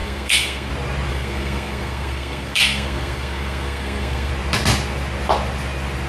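Fingers snapping: two sharp snaps about two seconds apart, then a quick double snap and one fainter snap. Near the end a steadier background noise comes in.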